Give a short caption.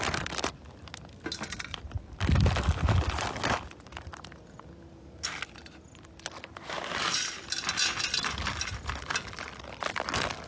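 Foil-lined plastic instant-noodle packets crinkling and rustling in irregular bursts as they are handled and the dry noodle blocks are pulled out.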